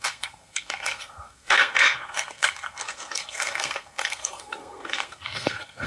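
Thin clear plastic bag crinkling and crackling as its tape is slit with a hobby knife and the cardstock file cards are slid out. A run of sharp crackles, louder about two seconds in, with denser rustling from about three seconds on.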